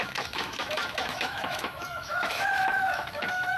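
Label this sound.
rooster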